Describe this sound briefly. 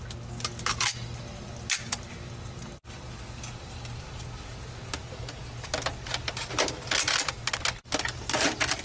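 Plastic toy guns being handled.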